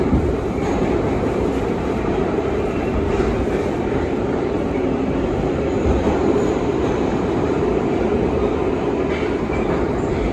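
Inside an R62A subway car under way: a steady loud rumble of wheels on rail and running gear, with a few faint clicks and a brief faint high wheel squeal about five and a half seconds in.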